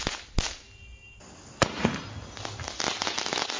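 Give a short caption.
A firework combo of chatar patar crackers strapped around a sky-shot tube going off.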